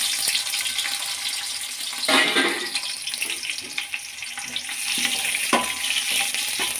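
Sliced onion and garlic sizzling in hot oil in a metal pot, with a couple of short scrapes of a ladle stirring them.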